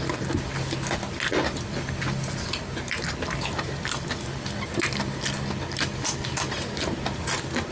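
Close-up eating sounds of crispy fried chicken wings: irregular sharp crunches and clicks of biting and chewing.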